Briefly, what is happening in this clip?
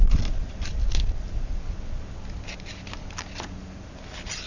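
Dexter fillet knife cutting along a large mangrove snapper over its rib cage: irregular crackling scrapes and clicks as the blade works through the scales, skin and rib bones.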